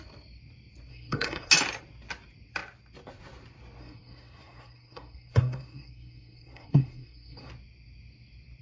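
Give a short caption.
Small rusty bolts and nuts and a flat iron blade clicking and knocking as they are set into a plastic tray.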